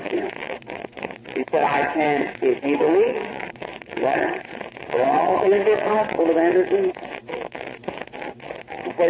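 Only speech: a man preaching, on an old recording that sounds thin and radio-like.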